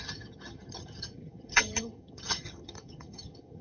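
Plastic fraction tiles clicking and rattling against each other as they are picked up one by one to be counted, in a run of short irregular clicks.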